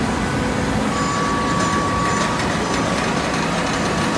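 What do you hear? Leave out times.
Automatic horizontal hydraulic baler running: a steady mechanical hum with a faint higher whine that comes and goes.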